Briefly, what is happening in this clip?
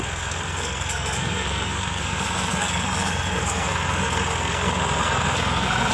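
Tractor engine running steadily.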